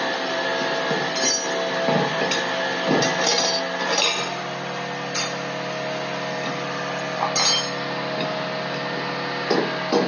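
Steel tyre-lever bars clinking and knocking against a truck tyre's steel wheel rim as the tyre is pried off by hand: a scattered string of sharp metal clinks, about seven, one to two seconds apart.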